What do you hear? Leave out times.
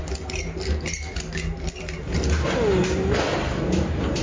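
A small brush dabbing and scraping rubber cement onto the rough inner rubber of a tyre, in quick scratchy strokes, over a steady low engine-like hum.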